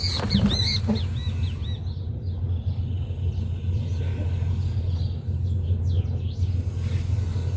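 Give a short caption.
Birds calling.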